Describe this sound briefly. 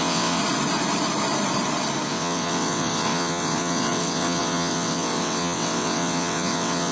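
Butane torch on a gas canister burning with a steady hissing flame, heating a small knife-lock part held in pliers. The lock is too small for the usual heat treatment, so it is hardened in the torch flame.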